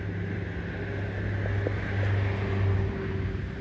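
A motor vehicle's engine running nearby, a steady low hum that grows louder in the middle and eases off near the end.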